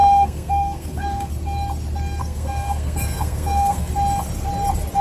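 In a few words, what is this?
warning beeper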